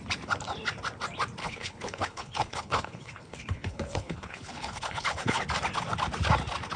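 A cat chewing food: faint quick clicks, about four a second, thinning out after about four seconds.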